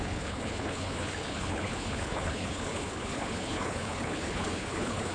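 A boat's engine running steadily with a low hum, under a constant rush of water and wind.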